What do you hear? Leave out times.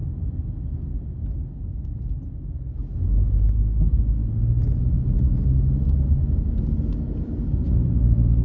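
A car driving on the road.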